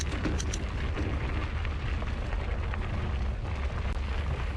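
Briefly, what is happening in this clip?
Wind buffeting the microphone of a camera riding on a moving mountain bike: a steady, heavy low rumble, with a few brief clicks and rattles here and there.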